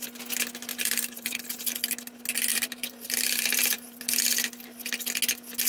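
Metal spoon stirring and scraping mayonnaise and spices around a stainless steel mixing bowl, in irregular strokes about every half second to a second. A faint steady hum runs underneath.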